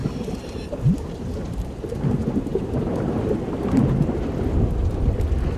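Wood campfire burning with a dense run of small crackles and pops over a low rumble, a little louder in the middle, with a short rising squeak about half a second in.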